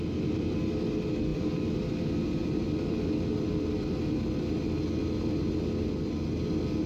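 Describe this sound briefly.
Yak-42D's rear-mounted Lotarev D-36 turbofan running steadily in flight, heard in the cabin right beside the engine: a loud, harsh drone with several steady whining tones over it.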